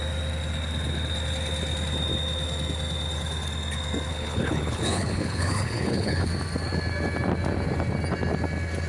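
Tracked armoured vehicle running, with a steady low engine note, a high whine and its tracks clanking. About halfway through the whine rises and the clanking grows louder as the vehicle moves off along the road.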